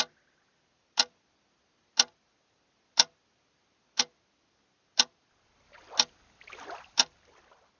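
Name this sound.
ticking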